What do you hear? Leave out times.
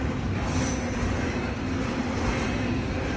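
Double-stack intermodal container freight train rolling past at close range: a steady heavy rumble of wheels on rail, with brief faint wheel squeals.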